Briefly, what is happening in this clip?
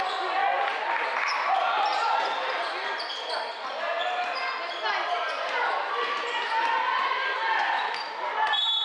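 Many overlapping voices of players and spectators in a large echoing sports hall during a youth basketball game, with basketballs bouncing on the hardwood-style court floor.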